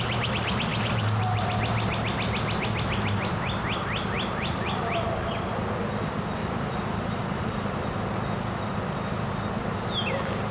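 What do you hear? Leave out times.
A songbird singing a rapid, even trill several times, each trill led by a few sharp downslurred notes.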